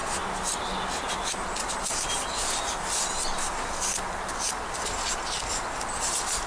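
Paper being folded and handled by hand: light rustles and crinkles, with a louder crinkle about three seconds in.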